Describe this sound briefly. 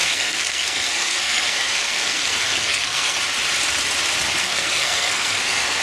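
Several Lionel toy trains running around a three-rail tinplate layout: a steady rushing whir of electric motors and wheels on metal track.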